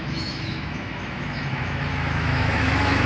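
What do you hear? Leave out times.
Low engine hum of passing vehicles, rising and falling in level.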